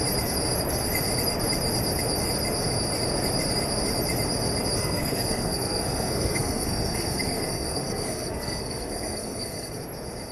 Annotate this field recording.
Is this a Merzbow concert ? No no, missed ! This is an old rusty conveyor.